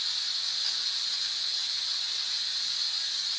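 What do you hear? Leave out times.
White noise played continuously as a sleep and relaxation sound: a steady, high-pitched hiss that does not change.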